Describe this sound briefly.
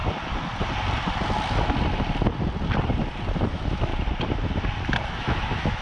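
Wind buffeting the microphone and road rumble from a racing bicycle ridden at speed, with a faint steady hum underneath.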